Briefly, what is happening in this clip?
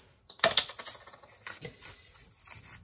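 Salt and pepper being put onto a raw steak.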